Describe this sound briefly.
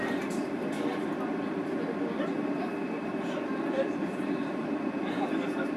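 DLR B2007 Stock train heard from inside while running.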